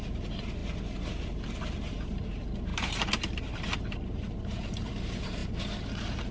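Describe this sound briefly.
A steady low hum inside a car's cabin, with chewing and brief rustles of a foil wrapper and a paper napkin over it.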